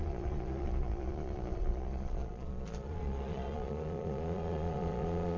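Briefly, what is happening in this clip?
Kobelco SK55SRX mini excavator's diesel engine running steadily, heard from inside the cab.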